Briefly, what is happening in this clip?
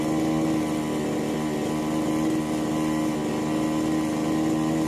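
Kisan Kraft KKC SP6522 two-stroke chainsaw engine running with its speed wavering up and down.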